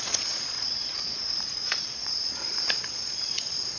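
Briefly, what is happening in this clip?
Steady high-pitched insect chorus of crickets trilling in the woods, with scattered faint ticks and crackles.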